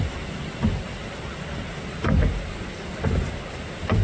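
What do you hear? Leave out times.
Plastic traction boards knocking against a metal roof-rack mount as they are set in place.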